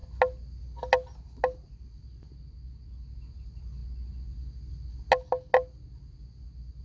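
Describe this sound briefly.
Wooden bell hanging from a grazing water buffalo's neck clonking irregularly, often two or three hollow knocks in quick succession as the animal moves its head. A steady high insect drone runs underneath.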